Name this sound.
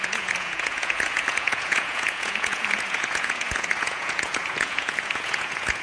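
applause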